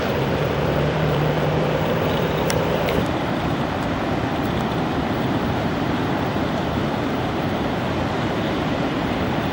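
Steady ocean surf and wind noise, with a low engine hum in the first three seconds or so that then stops.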